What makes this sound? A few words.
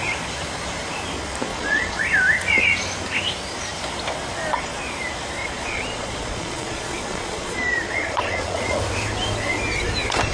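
bird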